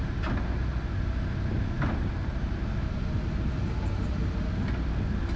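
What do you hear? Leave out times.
Komatsu PC220 LC track excavator's diesel engine running steadily under load while the bucket works broken concrete.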